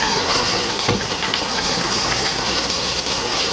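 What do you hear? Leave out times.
Railroad turntable rotating with a passenger coach on it.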